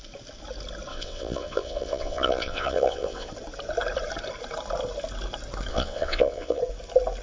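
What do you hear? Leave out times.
Underwater water noise from a diver's camera: a rushing, bubbling wash over a low rumble.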